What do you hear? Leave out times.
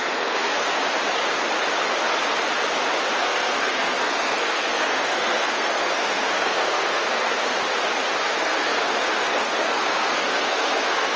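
A steady, even rushing hiss with no distinct events.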